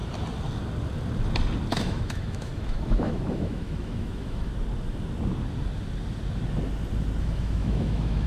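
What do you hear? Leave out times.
Wind rumbling on an action camera's microphone during a bicycle ride, mixed with road and traffic noise.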